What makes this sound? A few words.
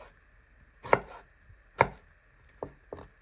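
knife chopping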